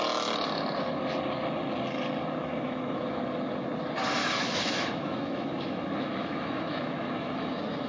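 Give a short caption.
NASCAR Cup stock cars' V8 engines running as a pack goes by, the engine note slowly rising and falling.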